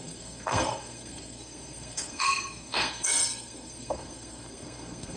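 Dishes and utensils clinking as a small glass bowl is handled over the table: a handful of sharp clinks with a short ring, one about half a second in and three close together around two and a half seconds in.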